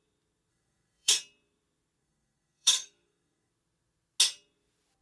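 Sharp taps of a small hard ball like a marble hitting a hard floor: three evenly spaced strikes about a second and a half apart, each with a short ring. This is the upstairs-neighbour floor noise heard through the ceiling.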